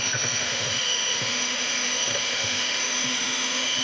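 Electric hand mixer running steadily at one speed, its beaters creaming butter in a metal bowl.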